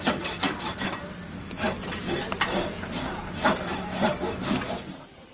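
Farrier's rasp filing a horse's hoof: repeated rough strokes, with a short break about half a second in, dying away near the end.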